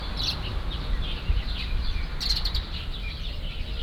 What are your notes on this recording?
In the plaza, Birds singing, Sound of the waves, There mower noise nearby